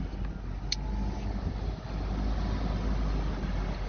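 Car engine idling with a steady low rumble, heard from inside the cabin while the car creeps forward in a drive-thru lane. A single sharp click sounds about a second in.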